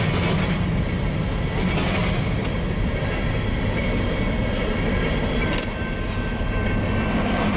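Covered hopper cars of a freight grain train rolling past on the rails: a steady low rumble of wheels on track, with a couple of sharp clicks from the wheels, one about one and a half seconds in and one about five seconds in.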